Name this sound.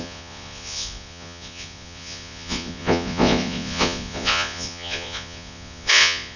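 knife chopping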